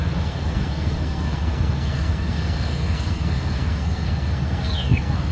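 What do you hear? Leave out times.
Union Pacific diesel-electric locomotives running as they haul a freight train toward the listener: a steady low engine drone.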